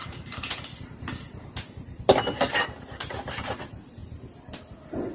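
Irregular scraping, rubbing and light clicks of a finned chainsaw cylinder being scrubbed clean by hand in a cut-open plastic jug, with a louder cluster of scrapes a little under two and a half seconds in.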